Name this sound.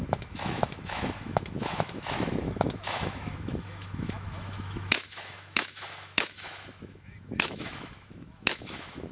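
gunshot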